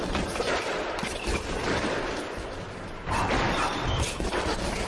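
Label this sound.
heavy bag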